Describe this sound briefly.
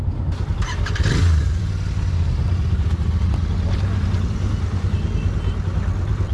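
Kawasaki Versys 650's parallel-twin engine running steadily while riding, under a rush of wind noise.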